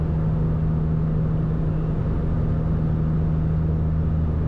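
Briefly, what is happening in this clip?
Garrett TPE331-10 turboprop engines of a Turbo Commander 690B droning steadily in flight.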